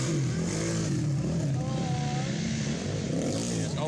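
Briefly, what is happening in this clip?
Dirt bike engines revving on a motocross track, their pitch rising and falling over and over as the riders accelerate and ease off.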